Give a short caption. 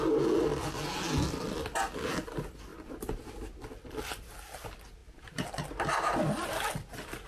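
Zipper being drawn around a Creality hard-shell carry case to open it, in several separate pulls, with some scraping and handling of the case.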